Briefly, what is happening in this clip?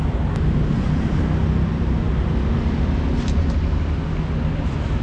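Cleaver chopping on a wooden chopping board.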